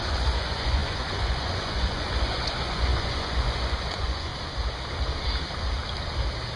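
River water running steadily, an even rushing sound with a low rumble underneath.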